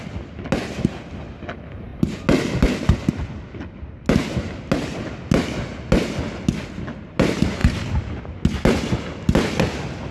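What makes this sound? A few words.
fireworks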